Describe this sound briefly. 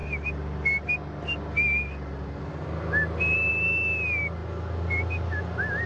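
A person whistling a tune in short and held notes, some gliding up or down, over the steady low drone of a Kawasaki utility vehicle's engine.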